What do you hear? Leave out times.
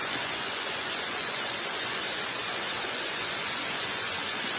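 Steady rushing of a waterfall.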